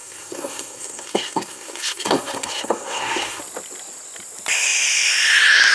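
Scattered footsteps knocking on the boards of a wooden dock, several single thuds a few tenths of a second apart. About four and a half seconds in, a louder rushing, swishing noise with a falling pitch takes over.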